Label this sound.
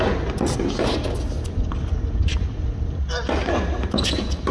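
tennis ball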